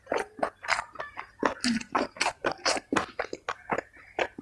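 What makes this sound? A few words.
chewing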